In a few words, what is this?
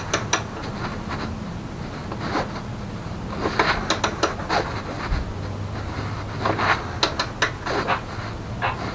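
hand tools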